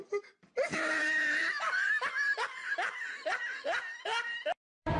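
Laughter: a voice laughing in quick repeated rising bursts, about three a second, for about four seconds, after a brief wavering voice at the start.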